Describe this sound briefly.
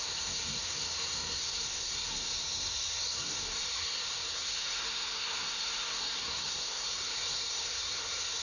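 Electric motors and rotors of a small radio-controlled aircraft hovering, heard through its onboard camera: a loud, steady motor whine made of several held tones.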